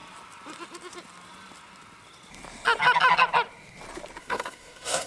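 A flock of white domestic waterfowl calling: a loud, rapid run of calls about three seconds in, then another burst near the end.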